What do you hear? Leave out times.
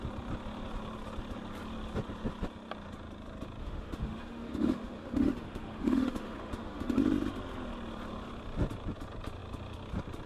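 Two-stroke single-cylinder engine of a Husqvarna TE250i dirt bike under way on rough trail, its revs rising and falling with several louder bursts of throttle. Frequent short knocks and clatter run through it.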